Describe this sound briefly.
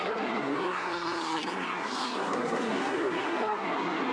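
Engines of several Thunder Truck race trucks running hard in a pack around a paved oval, their pitch repeatedly rising and falling as they lap.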